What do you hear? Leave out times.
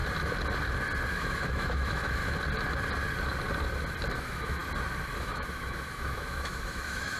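Motorcycle engine running under way, recorded by an onboard camera, with low wind rumble on the microphone.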